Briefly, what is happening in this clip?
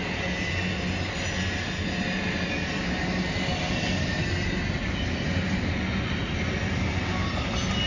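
Double-stack intermodal freight train's container well cars rolling past: a steady rumble of steel wheels on rail with thin, high wheel squeals that come and go.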